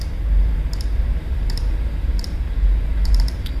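Computer mouse clicking: several short, single clicks at irregular intervals, over a steady low hum.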